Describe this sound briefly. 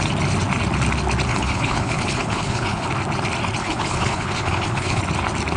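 Water in a plastic bucket seething and bubbling steadily around fire-heated quartzite stones.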